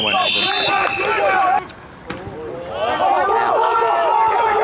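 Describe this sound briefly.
Football players and spectators shouting and cheering over one another during a play.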